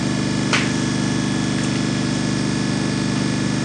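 Steady low machine hum with a light click about a second in.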